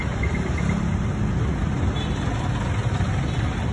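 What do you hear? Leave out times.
Motorcycle engine running steadily under way, with road and wind noise, heard from the sidecar of a tricycle moving through traffic.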